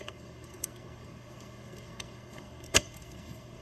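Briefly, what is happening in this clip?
White plastic wire-harness connectors being unplugged from a circuit board.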